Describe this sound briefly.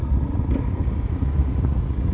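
Suzuki DR-Z400's single-cylinder four-stroke engine running steadily under way on the road.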